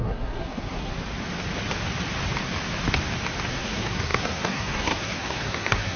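Rain falling steadily: a constant hiss with many separate drops ticking sharply on a nearby surface.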